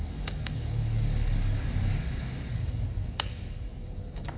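A few faint clicks and small taps of a screwdriver on the screw of a plastic pluggable terminal block as a wire is fastened in, over a low steady hum; the sharpest click comes about three and a half seconds in.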